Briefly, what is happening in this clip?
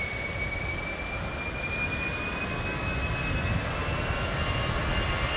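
Jet airliner's turbofan engines spooling up.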